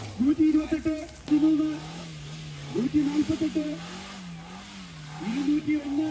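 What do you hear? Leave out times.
An off-road 4x4's engine working through mud, its pitch rising and falling as the throttle is worked, with voices over it.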